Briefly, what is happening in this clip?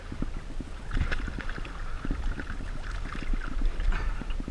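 Choppy sea water sloshing and splashing against a fishing kayak's hull, with wind rumbling on the camera microphone and irregular knocks and bumps.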